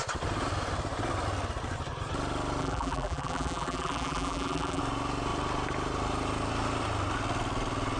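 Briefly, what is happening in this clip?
Royal Enfield Himalayan single-cylinder motorcycle engine pulling away.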